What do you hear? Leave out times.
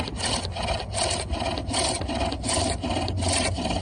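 Steel hook tool cutting a wooden bowl on a foot-powered pole lathe.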